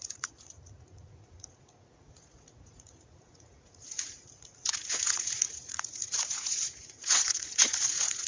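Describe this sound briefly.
Footsteps crunching through dry leaf litter and brush.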